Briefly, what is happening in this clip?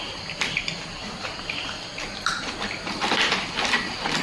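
Close-up eating sounds: chewing on blue swimmer crab, with scattered small clicks and crackles of crab shell being handled.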